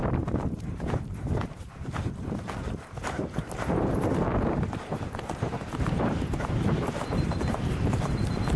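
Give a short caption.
A horse galloping cross-country over grass, its hoofbeats heard close up through a rider's helmet camera, with wind rushing over the microphone.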